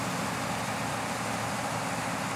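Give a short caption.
A New Holland TR86 combine running steadily while harvesting corn.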